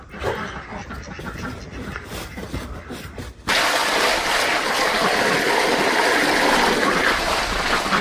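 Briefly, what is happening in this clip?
A flock of ducks quacking, with water poured from a bucket splashing into a pan.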